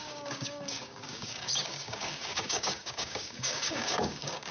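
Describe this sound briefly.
Foam packing insert rubbing and scraping against the cardboard box in irregular strokes as it is lifted out.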